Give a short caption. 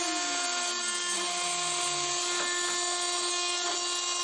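CNC router spindle running with a steady high whine while milling black acrylic sheet.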